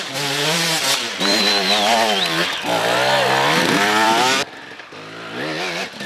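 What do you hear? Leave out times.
Enduro dirt bike engine revving hard under load on a steep dirt hill climb, its pitch rising and falling again and again as the rider works the throttle.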